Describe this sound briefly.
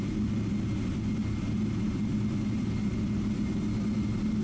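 Boeing 777-300ER's GE90-115B turbofan engines heard from inside the cabin at taxi power: a steady low drone with a faint, steady high whine on top.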